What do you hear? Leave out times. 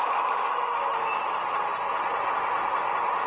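Model Class 141 diesel locomotive's LokSound V5 DCC sound decoder playing a diesel engine sound through its sugar cube and bass speakers as the loco runs.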